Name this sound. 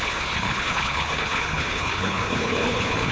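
engine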